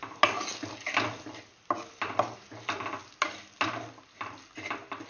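Wooden spatula stirring and scraping a sautéing onion masala around a frying pan, about two strokes a second, with the filling sizzling in the oil.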